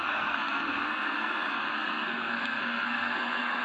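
Gauge 1 model Class 66 diesel locomotive's onboard sound unit playing a steady diesel engine sound through its speaker as the locomotive pushes the snow plough. A low hum joins in about halfway through.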